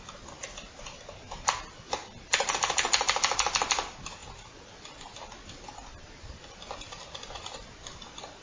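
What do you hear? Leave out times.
Razer BlackWidow V3 mechanical keyboard with clicky Razer Green switches, its modifier and navigation keys pressed in quick runs of clicks.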